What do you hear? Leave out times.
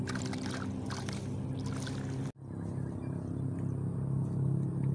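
A motor running steadily in the background, a low even hum.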